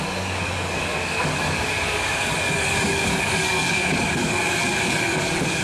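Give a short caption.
Mitsubishi-Rotem electric multiple unit rolling into the platform and slowing, growing louder. It gives a high steady squeal and a lower electric whine that falls slowly in pitch as it slows.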